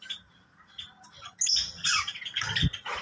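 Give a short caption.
Mixed caged birds calling over one another.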